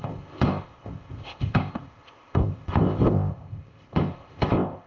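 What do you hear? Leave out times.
Plywood and timber pieces being slid, rubbed and knocked against the wooden frames of a boat hull, in irregular strokes.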